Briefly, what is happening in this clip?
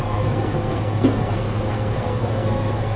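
Interior running sound of a JR 189 series electric train, heard in the motor car with its MT54 DC traction motors: a steady low rumble and hum at an even speed, with a few faint clicks.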